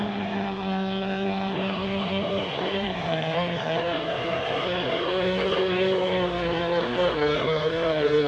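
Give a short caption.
Diesel pickup truck engine held at high revs under full load while pulling a weight-transfer sled.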